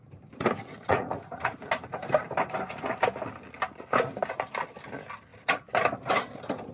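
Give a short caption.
Thin sheet-metal floor vent boot being handled and its tabs bent by hand: repeated metallic clattering and crinkling, with short pauses.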